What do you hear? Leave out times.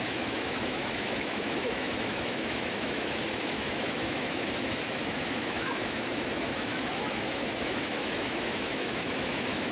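Steady rushing of a small waterfall pouring down a rock face into a shallow pool.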